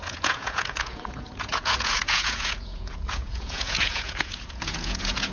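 Cats eating close up, with quick clicks and crunches of chewing kibble and meat, mixed with the crackle and scrape of thin plastic food trays handled on paving stones.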